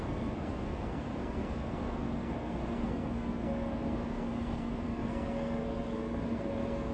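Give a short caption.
N700 series Shinkansen pulling slowly out of the station.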